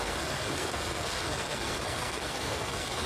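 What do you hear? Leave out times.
Steady rain falling on wet pavement, heard from under an umbrella, an even wash of fine drops with no single sound standing out.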